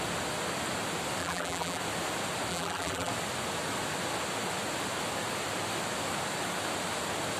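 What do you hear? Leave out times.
Heavy rain falling steadily, a constant even hiss.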